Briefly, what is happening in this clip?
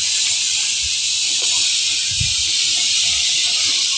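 Double-nozzle spray gun hissing steadily as it sprays a fine mist of liquid under pressure from a hose.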